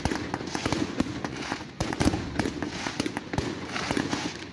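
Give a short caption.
Fireworks display.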